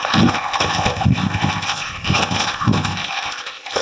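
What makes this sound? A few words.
footsteps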